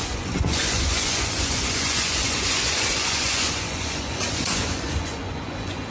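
Thin plastic bag rustling and crinkling as it is handled, for about five seconds, with a soft knock near the start and a sharp click later on.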